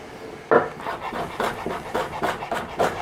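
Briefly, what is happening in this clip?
Chef's knife chopping fresh ginger on a wooden cutting board.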